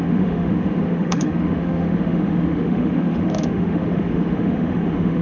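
Steady low hum of a running desktop computer, its CPU just set to mining, with three faint mouse clicks about one and a half seconds in, around three and a half seconds, and just before the end.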